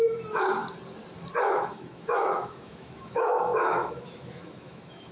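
A dog barking repeatedly, about six barks in an uneven run over four seconds, then stopping.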